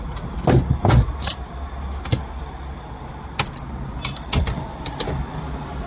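Hands working on a car's plastic dashboard trim around the head unit, making a series of sharp plastic clicks and knocks, the two loudest about half a second in, over a low steady hum.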